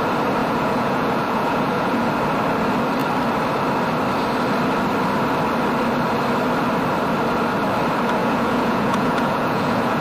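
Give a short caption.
Yamaha Jupiter MX 135 motorcycle running steadily at cruising speed, heard from the rider's seat with heavy wind rush on the microphone.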